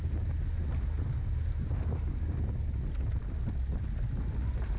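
Steady wind buffeting the microphone over the low rumble of a 4x4 driving along a snow-covered track.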